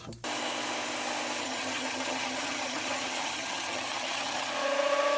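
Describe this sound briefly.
Corded circular saw cutting through a cedar 6x6 beam.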